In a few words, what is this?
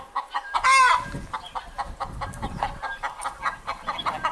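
chickens and geese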